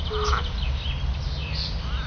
it's remarkable colder today, and also the frequency of the toad's call is lower and they call less frequent. But frogs seem to be more active
(Sony PCM D50, DPA4060)